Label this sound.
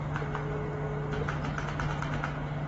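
phone tapping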